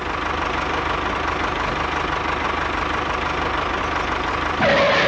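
A small engine or motor running steadily with a fast, even pulse, then a short loud rush of noise near the end.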